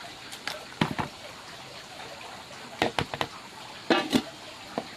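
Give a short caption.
Water trickling steadily.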